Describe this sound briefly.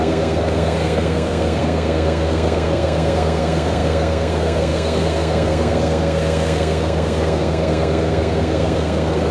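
Single-engine light aircraft's piston engine and propeller droning steadily in flight, heard inside the cabin.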